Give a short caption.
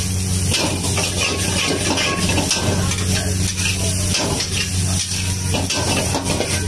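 Shredded cabbage and green vegetables sizzling in a hot iron wok while a metal spatula repeatedly scrapes and knocks against the pan, over a steady low hum.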